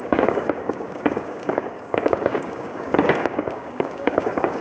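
Fireworks and firecrackers going off all over a town below: a dense, irregular run of bangs and pops, several a second, overlapping with no pause.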